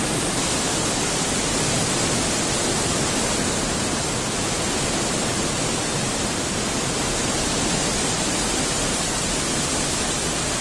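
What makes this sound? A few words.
rain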